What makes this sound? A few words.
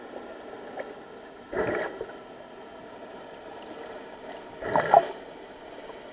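water splashing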